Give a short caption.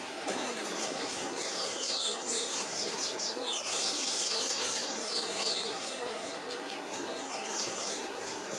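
Small songbirds chirping throughout in quick, high notes.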